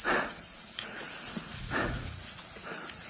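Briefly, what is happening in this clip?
Steady high-pitched insect chorus.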